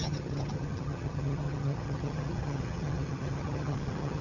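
Steady low rumble of vehicle engines, heard from inside a car's cabin as it crawls along a dirt track.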